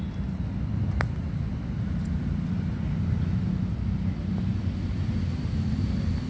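Steady low background rumble, with a single sharp click a little over a second in.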